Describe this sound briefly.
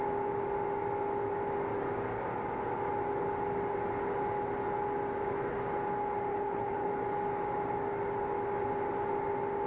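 A machine running steadily at constant speed: a loud hum with two steady tones that hold unchanged throughout.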